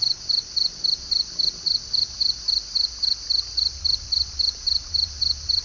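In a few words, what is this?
cricket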